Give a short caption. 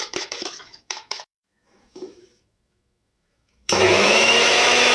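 Soaked melon seeds scraped with a spoon out of a plastic box into a steel grinder jar, a quick run of light clicks.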